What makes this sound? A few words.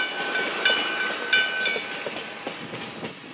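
level crossing bell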